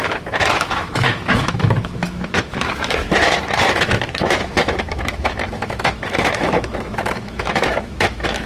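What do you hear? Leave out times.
Paper rustling and crinkling as it is handled and trimmed with scissors.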